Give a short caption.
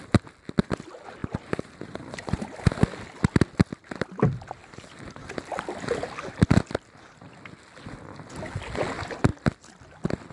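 Kayak paddle strokes in calm lake water: sloshing and dripping from the paddle blades, with many irregular sharp taps and knocks on the plastic kayak.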